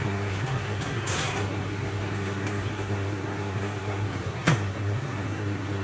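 Steady low hum and hiss of a commercial kitchen with a gas burner lit, with a brief rattle about a second in and one sharp knock about four and a half seconds in.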